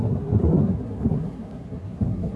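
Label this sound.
thunderstorm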